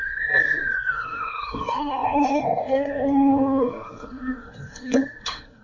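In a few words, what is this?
siren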